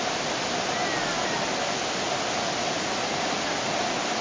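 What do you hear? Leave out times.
Fukuroda Falls pouring down: a steady, even rush of falling water with no break.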